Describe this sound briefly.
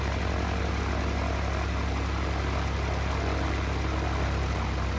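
The freshly installed Continental IO-520-BB fuel-injected flat-six of a 1949 Ryan Navion running steadily on its first run, with its propeller turning and the cowling off.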